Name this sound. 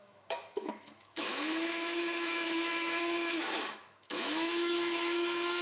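spice grinder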